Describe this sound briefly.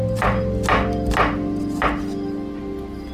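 Chef's knife chopping garlic cloves on a wooden cutting board.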